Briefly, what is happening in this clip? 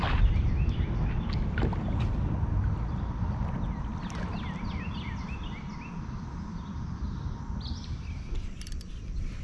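Songbirds chirping in short, repeated phrases over a steady low rushing noise.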